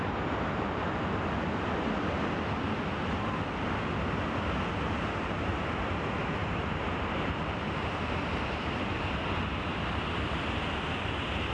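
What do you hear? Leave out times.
English Electric Lightning's twin Rolls-Royce Avon turbojets running on the ground with the aircraft standing still.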